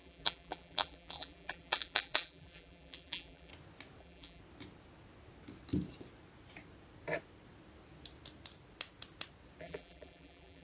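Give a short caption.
Small plastic toy kitchen pieces being handled: a toy juicer set down and plastic utensils picked up, giving light clicks and taps.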